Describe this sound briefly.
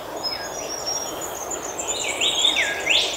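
Wild birds calling faintly over a quiet background hiss. The calls come as repeated phrases of a buzzy trill and quick upward-sweeping whistles.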